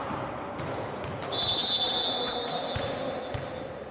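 Referee's whistle in a volleyball match: one steady, shrill blast of about two seconds, starting about one and a half seconds in, followed near the end by a shorter, higher tone. Voices murmur and a ball thumps underneath.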